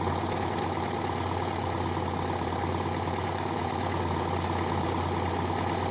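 Air-cooled BMW R 80 GS boxer-twin engine of a sidecar rig running steadily at low revs, with no revving.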